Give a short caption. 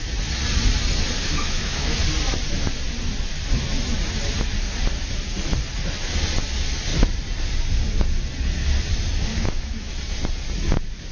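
Steam locomotive venting steam in a loud, steady hiss that engulfs the train, over the low rumble of the moving carriage, with a few sharp knocks.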